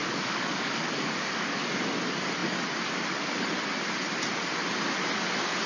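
Steady rain falling during a thunderstorm, an even noise without breaks.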